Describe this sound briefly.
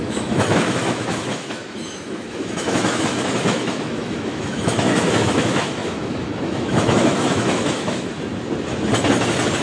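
Freight train tank cars rolling past close by: steel wheels rumbling and clattering on the rails.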